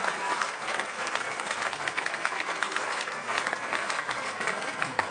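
Audience applauding steadily in a dense, continuous patter of many hands clapping.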